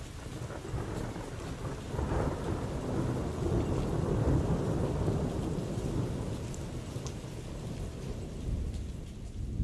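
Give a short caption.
Rolling thunder with its bass boosted by EQ.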